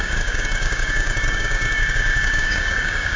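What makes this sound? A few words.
RC helicopter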